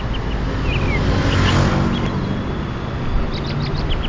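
Outdoor ambience fading in: a low rumble of traffic, with a rush of noise swelling and fading about one and a half seconds in, and small birds chirping in short high notes throughout.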